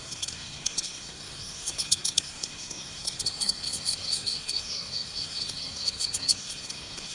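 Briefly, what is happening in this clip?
Insects chirping steadily in a chorus.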